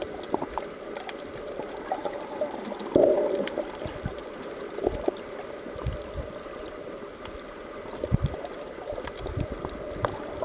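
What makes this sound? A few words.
water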